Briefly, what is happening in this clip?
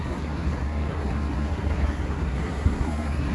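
Steady city street traffic noise with a constant low rumble.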